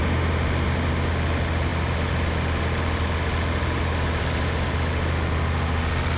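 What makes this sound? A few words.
tractor engine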